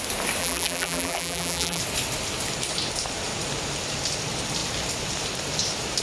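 Steady rain falling on garden foliage, an even hiss with scattered sharper drop ticks.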